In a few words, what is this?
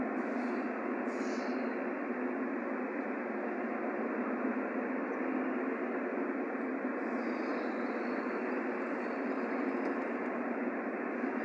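metro train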